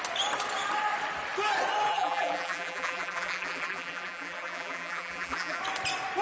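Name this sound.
table tennis ball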